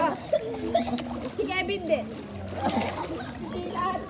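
Pool water splashing as children push and dunk one another, with their laughing voices and one short high-pitched shriek near the middle.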